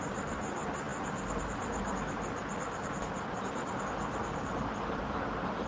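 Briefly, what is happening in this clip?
A cricket chirping.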